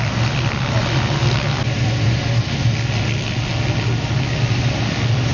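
Several light helicopters flying in, with a steady engine and rotor drone. A thin whine joins it about two seconds in.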